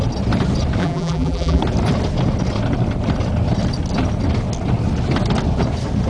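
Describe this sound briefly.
Road and engine noise inside a vehicle driving over a rough, potholed gravel road: a steady low rumble with frequent clicks and knocks from stones and rattling parts.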